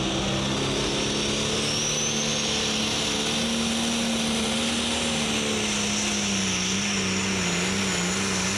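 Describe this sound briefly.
Limited Pro Stock diesel pulling tractor's engine running hard under load, with a high whistle sitting over the engine note.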